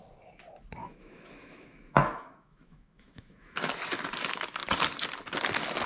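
A single sharp knock about two seconds in, then plastic bags of dried chilies crinkling as they are picked up and handled.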